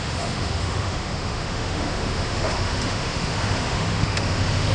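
Steady low street rumble with wind noise on a body-worn camera's microphone, a few faint ticks over it.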